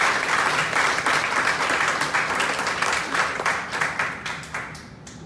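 Audience applauding: dense clapping that thins out to a few scattered claps and dies away near the end.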